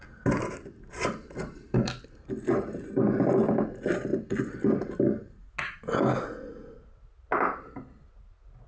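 Small glass bottles handled on a wooden table: metal screw caps are twisted off with a run of clicks and scrapes. Several sharp knocks follow, the loudest about two thirds of the way in.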